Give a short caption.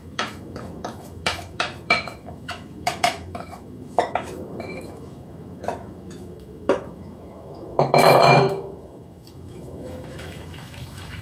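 Metal spoon clinking and scraping against a ceramic bowl and a stainless steel mixing bowl as chopped garlic chives are scooped into flour batter: a run of quick clinks.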